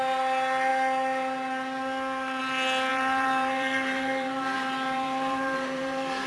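Snowmobile engine running at a steady, high pitch as the sled climbs a steep snow slope, its revs held constant throughout.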